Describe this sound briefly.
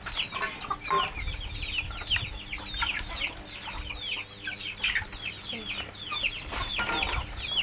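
Chickens calling.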